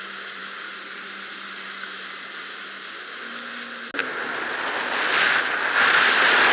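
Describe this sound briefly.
Yamaha VX Sport WaveRunner's four-stroke engine running at speed, a steady hum that steps up slightly in pitch over the rush of the hull on the water.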